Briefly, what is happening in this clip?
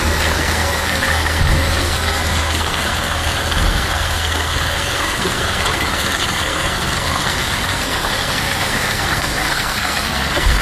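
Garden fountain and rock cascade running: a steady splashing trickle of water falling into a small pond.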